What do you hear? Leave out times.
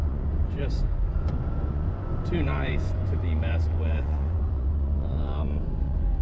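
Classic Mini's engine and road noise heard from inside the cabin while driving: a steady low drone.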